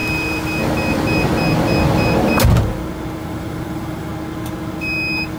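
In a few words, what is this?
sliding door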